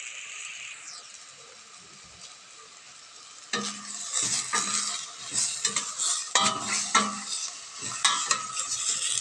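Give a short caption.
Chicken breast pieces and sliced mushrooms sizzling in a metal pot as the liquid the mushrooms released cooks off.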